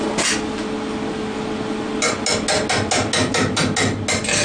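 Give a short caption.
Stick (arc) welding on steel. A run of quick metal-on-metal taps and clinks comes first.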